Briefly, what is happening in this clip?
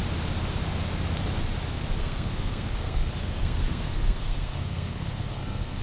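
Insects singing in one continuous high drone, over a low rumbling of wind buffeting the microphone.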